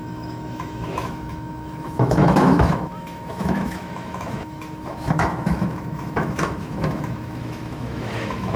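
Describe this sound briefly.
Red marking pencil scratching short strokes on a COLORBOND steel barge capping flashing, with soft rubs and knocks of the sheet metal.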